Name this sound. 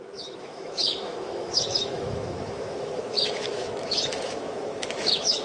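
bird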